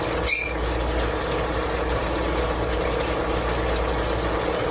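Steady hum and hiss at the stove while pork cooks in a pot. A single short, high squeak stands out about half a second in.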